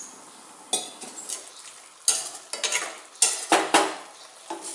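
Metal spoon stirring mushroom fry in a stainless steel kadai, scraping and clinking against the pan in about six irregular strokes, over a low sizzle from the pan, to which a little water has just been added.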